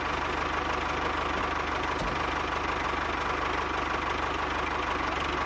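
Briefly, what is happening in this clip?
Tractor engine running with a steady deep note.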